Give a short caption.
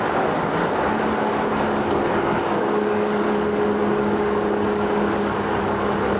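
Turbocharged BMW E30 heard from inside the cabin while driving.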